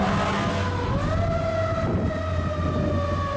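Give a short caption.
A series of steady fire-dispatch alert tones of several pitches, sounding narrow as over a radio.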